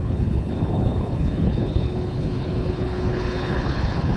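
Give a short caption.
The two General Electric CF6 turbofans of a Kawasaki C-2 military transport run as the aircraft rolls on the ground.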